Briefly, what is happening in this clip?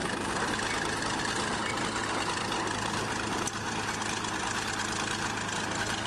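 Bulldozer's diesel engine running steadily and loudly.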